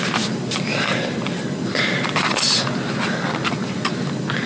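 Clear plastic blister pack of a fishing lure being handled, giving scattered light clicks and a brief crinkle about two and a half seconds in.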